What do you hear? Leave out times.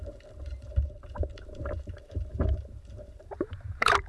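Underwater sound heard through a camera housing mounted on a speargun.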